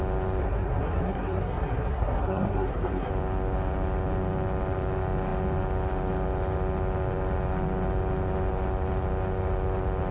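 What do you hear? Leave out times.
Aerolite 103 ultralight's two-stroke engine and pusher propeller running steadily, over a heavy low rumble.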